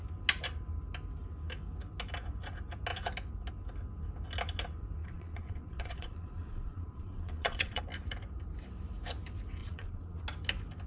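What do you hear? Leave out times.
Irregular small clicks and taps of a flat wrench and fingers working a brass push-fit Bowden-tube coupling loose from a 3D printer's extruder.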